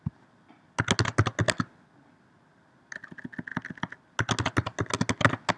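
Typing on a computer keyboard, three quick runs of keystrokes with short pauses between them, as a password is entered; a single click comes just before the first run.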